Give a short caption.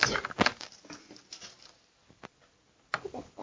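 Handling noise.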